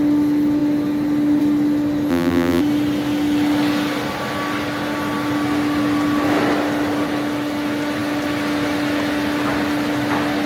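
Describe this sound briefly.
PR BG 35-45 circular-saw canter (two 45 kW saw motors) running while a log is fed through on its track-chain conveyor between spiked feed rollers and sawn into beams and side boards: a loud, steady machine hum with a few short knocks from the log and feed mechanism.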